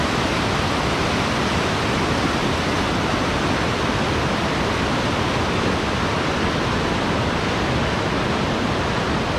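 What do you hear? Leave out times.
Beas River's fast white-water rapids rushing over boulders: a loud, steady wash of water.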